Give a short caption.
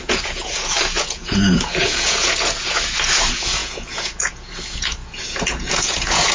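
Close-up chewing of a mouthful of waffle fries: irregular soft crunches and wet mouth sounds.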